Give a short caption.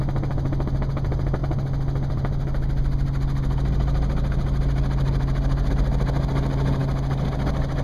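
Cabin noise of a small piston-engined Robinson helicopter running.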